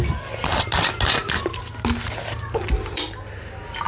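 A plastic Pepsi bottle is handled and its cap twisted off, with crackling of the thin plastic and sharp clicks, and a low thump right at the start. Near the end, cola begins pouring into a glass mug.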